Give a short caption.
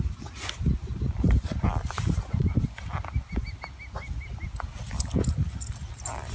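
Irregular, gusty low rumbling of wind buffeting the microphone.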